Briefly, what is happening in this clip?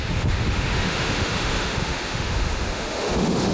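Sea surf washing against a rocky shore, with wind buffeting the microphone.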